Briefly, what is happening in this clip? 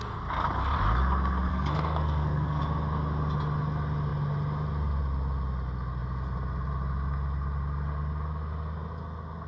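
Toyota LandCruiser 80 Series engine pulling the vehicle along a rutted dirt track.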